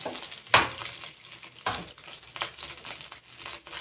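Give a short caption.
Hot butter and oil sizzling in a nonstick wok as three eggs are cracked in.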